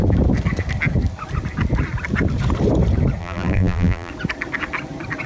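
Waterfowl honking and quacking in an irregular run that drops off about four seconds in, leaving a scatter of short high notes.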